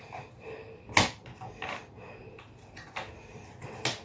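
Cardboard jigsaw pieces being handled and sorted, giving about five light scattered clicks and taps as pieces are picked up and dropped. The sharpest tap comes about a second in.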